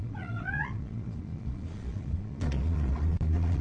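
A cat meowing once, a short call that rises and falls, about half a second in. Near the end there is a soft knock, then faint rustling.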